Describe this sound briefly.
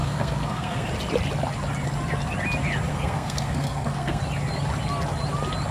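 Many short animal calls overlapping throughout, over a steady low hum, with a few sharp clicks.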